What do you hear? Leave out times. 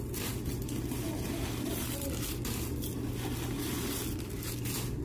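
Tissue paper crinkling and rustling in irregular bursts as the paper stuffing is handled and pulled out of a new handbag, with a couple of sharp clicks.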